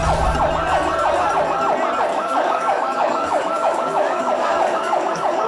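Emergency vehicle siren sounding a rapid yelp, its pitch sweeping up and dropping back about three times a second.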